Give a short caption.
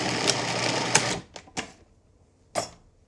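Food processor motor running as it blends frozen cherries into a gelato mixture, with a few sharp ticks of fruit hitting the blade.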